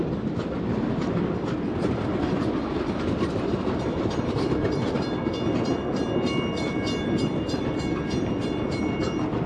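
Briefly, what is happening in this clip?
7½-inch gauge miniature train running on its track, with a steady rolling rumble and wheels clicking over the rail joints.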